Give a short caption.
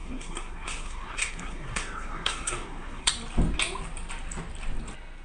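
Close-up wet mouth sounds of eating with the hands.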